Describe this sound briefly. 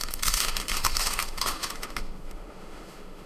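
Foil wrapper of a trading-card pack being torn open and crinkled.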